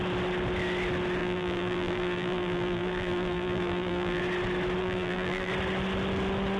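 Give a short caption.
Honda CBR600RR's inline-four engine running at a steady cruise.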